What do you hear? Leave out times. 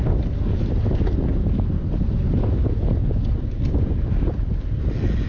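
Wind buffeting the microphone of a camera riding on a mountain bike at race pace, a steady rumble broken by frequent short clatters and knocks from the trail.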